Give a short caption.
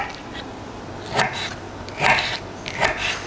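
Kitchen handling sounds: irregular knocks and clinks of dishes and utensils.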